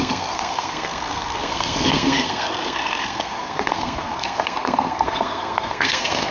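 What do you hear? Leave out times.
Mountain bikes ridden past on the course: tyre and drivetrain noise with scattered rattling clicks from the bikes and a few sharper knocks.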